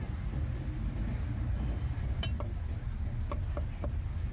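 Heavy cleaver chopping pork on a thick wooden chopping block: a sharp knock at the start, two quick knocks about two and a half seconds in, and two more about a second later. A steady low rumble of street traffic runs underneath.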